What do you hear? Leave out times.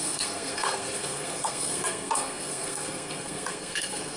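A hand kneading soft gulab jamun dough mixed with chopped nuts in a ceramic bowl. The squeezing gives a soft squelch, with irregular sharp clicks as fingers and nut pieces knock against the bowl.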